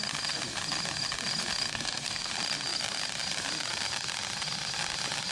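Hand-held fountain firework (Dominator DM759 pyro wand hand torch) burning, spraying sparks with a steady hiss and a fine crackle.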